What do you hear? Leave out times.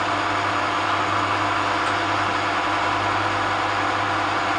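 Metalworking lathe running steadily while a drill fed from the tailstock bores a hole in a metal crank blank spinning in a four-jaw chuck.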